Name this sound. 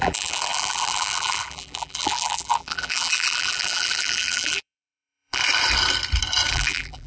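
beads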